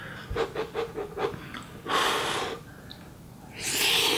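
A person eating spicy instant noodles: a few short clicks early, then loud breathy slurps and heavy breaths, about two seconds in and again near the end, panting against the chili heat.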